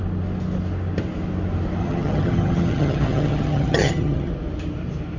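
A steady low mechanical hum under a general background noise, with one sharp clink about three and a half seconds in.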